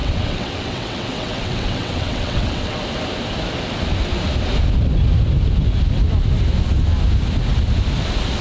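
Strong wind buffeting the microphone: a steady rushing noise with a low rumble that grows heavier about halfway through as a gust comes in.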